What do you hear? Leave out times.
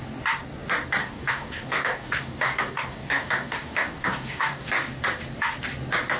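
Celluloid-style table tennis ball in a solo practice rally against a table folded into playback position.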